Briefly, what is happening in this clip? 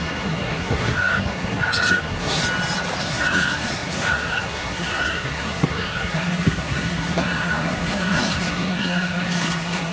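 Hitachi hydraulic excavator's diesel engine running steadily while it demolishes a timber-framed building.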